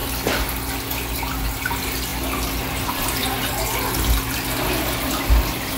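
Water trickling and dripping in a planted aquarium's circulation, over a steady low hum, with scattered small drips.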